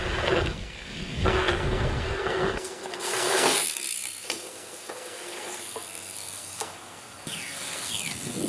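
Mountain bike's rear freehub buzzing while coasting over a dirt trail, with tyre and wind rumble from a helmet-mounted camera. The buzz breaks off for under a second about a second in. After about three seconds the rumble cuts out to a brief hiss and quieter ticking, and near the end three short falling chirps sound.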